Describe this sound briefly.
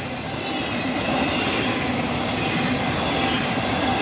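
A Florida East Coast Railway intermodal freight train's cars rolling past at a grade crossing: a loud, steady rumble with a regular clack from the wheels.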